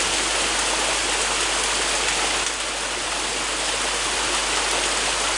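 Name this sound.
waterfall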